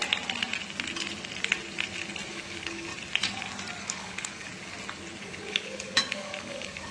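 Oil sizzling and crackling around sweet unniyappam dumplings frying in a paniyaram pan, with the clicks and taps of metal spoons scraping the pan cavities as the dumplings are turned over.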